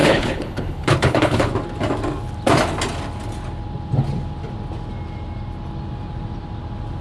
Nablus, Palestine, waste dump, man collecting scap metal